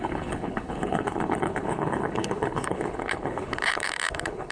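Railway station platform ambience: footsteps and small clicks from passengers moving about, then a sudden loud hiss lasting about half a second near the end.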